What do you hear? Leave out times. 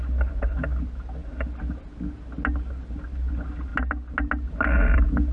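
Wind buffeting the microphone and water lapping against a small sailing dinghy's hull, with scattered sharp knocks from the boat.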